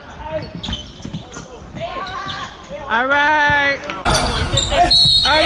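A basketball bouncing on a hardwood gym floor during play, with scattered sharp knocks. A shout comes about three and a half seconds in, and the sound grows louder near the end.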